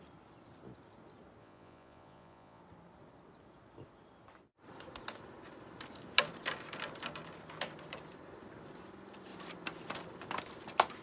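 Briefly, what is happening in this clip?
Split bamboo strips clicking and knocking against each other and the ground as they are cut with a knife and laid out by hand, in scattered sharp taps. A steady high-pitched whine runs underneath.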